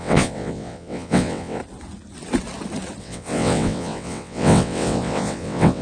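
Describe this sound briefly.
Dry pine needles and soil crackling and rustling as a gloved hand clears and digs around a pine mushroom, with irregular sharp snaps.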